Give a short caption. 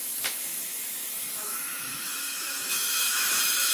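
Dental instrument working in the patient's mouth, giving a steady hiss with faint whistling tones.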